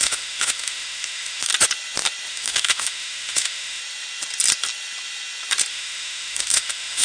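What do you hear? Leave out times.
Irregular light clicks and taps of pliers and a soldering iron working at a small LED board, over a faint steady hiss.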